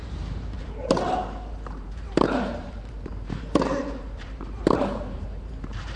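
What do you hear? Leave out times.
Tennis rally on a clay court.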